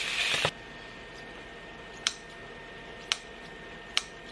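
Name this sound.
kitchen scissors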